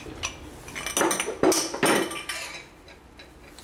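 Removed chrome washbasin mixer faucet clinking and knocking as it is lifted off the basin countertop and handled. Several sharp metallic clinks, bunched together in the middle.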